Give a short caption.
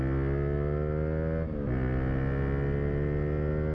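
Honda Sonic motorcycle with a swapped-in single-cylinder, four-valve Honda CBR150 engine, breathing through an exhaust fitted with a silencer, pulling hard.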